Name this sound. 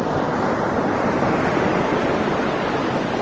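wind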